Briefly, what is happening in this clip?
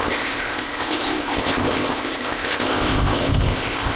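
Mountain bike riding down a rough trail: tyres rumbling over dirt and rock and the bike rattling with frequent knocks over bumps, with a steady hum underneath and wind on the microphone.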